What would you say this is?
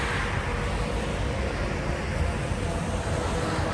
Sound effects > Vehicles
Sun Dec 21 2025
car, highway, road